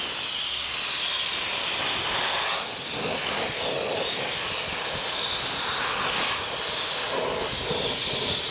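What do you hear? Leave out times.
Compressed air hissing steadily through a Fluid Film undercoating spray gun as it sprays a fine mist of oil from its siphon cup; the nozzle is too fine and doesn't spray enough.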